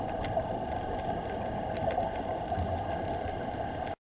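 Steady, muffled rushing noise of an underwater camera's own audio, with a few faint clicks; it cuts off abruptly near the end.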